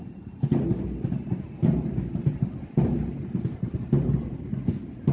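Marching-band bass drum beating a slow, steady pace, one heavy beat a little more than once a second, each dying away. A faint high held note comes in near the end.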